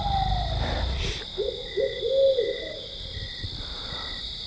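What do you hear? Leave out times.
An owl hooting again and again, in long arched hoots and short runs of lower hoots, over a steady high-pitched insect chorus.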